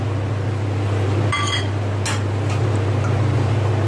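A steel bowl clinks against the rim of a stainless-steel mixer jar as curd is poured in. There is one brief ring about one and a half seconds in and a sharp click shortly after, over a steady low hum.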